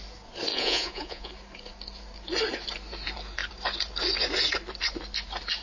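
Wet squelching handling sounds as fingers pull raw sea-snail meat from its shell over a glass bowl of sauce, with sharp clicks of shell against the dish toward the end.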